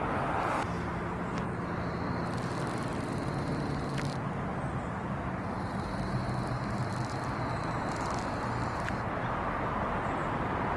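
Outdoor background noise with a steady low engine hum from a motor vehicle, and a few faint clicks.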